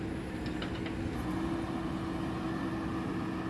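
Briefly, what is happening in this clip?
JCB 3DX backhoe loader's diesel engine running at a steady speed as the backhoe arm works, a constant hum.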